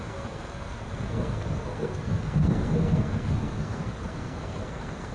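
Steady rain falling on trees and a wet street, with a low rumble swelling up about one and a half seconds in and fading a second or so later.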